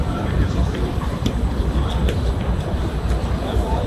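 A few sharp taps of a football being kept up with the feet, over a steady low rumble and indistinct voices.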